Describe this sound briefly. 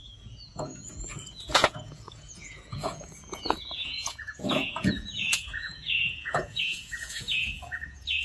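Wild birds singing.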